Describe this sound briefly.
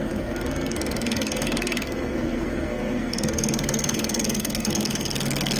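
Wood lathe spinning a pecan bowl blank at around 1,000 rpm with a steady hum, broken by three spells of a bowl gouge cutting into the spinning wood.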